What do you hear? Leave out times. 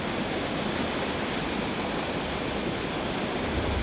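Water pouring over a canal lock's curved overflow weir into a churning pool below.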